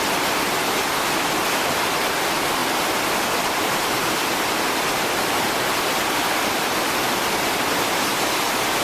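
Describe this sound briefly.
Heavy whitewater rapids rushing over and around boulders: a steady, unbroken roar of water.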